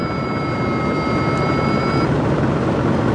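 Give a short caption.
Steady rushing wind noise on the microphone of a camera in flight.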